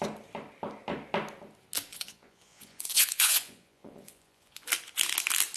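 Wrapping being torn and peeled off an L.O.L. Surprise ball by hand: a run of irregular crinkling rips, loudest about halfway through and again near the end.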